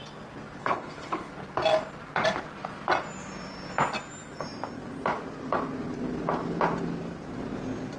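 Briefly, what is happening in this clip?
Chef's knife slicing through sausages and striking a plastic cutting board.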